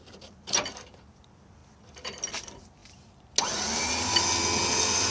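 An electric winch motor starts suddenly about three seconds in and runs with a steady whine. A few faint clicks come before it.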